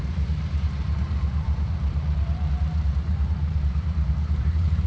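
North American SNJ-6 Texan's nine-cylinder Pratt & Whitney R-1340 radial engine and propeller running in flight, heard from the ground as a steady low drone.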